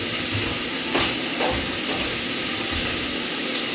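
Steady hiss of steam from pots cooking on a gas stove, with a couple of faint knocks between one and two seconds in.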